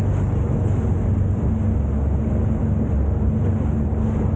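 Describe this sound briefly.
Sea-Doo GTX 300 personal watercraft running on open water: a steady engine drone with a constant low hum, mixed with wind rumble on the microphone and splashing water.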